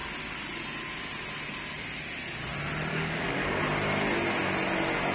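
Honda PCX 150 scooter's single-cylinder engine running, its revs and loudness rising about halfway through as the scooter pulls away.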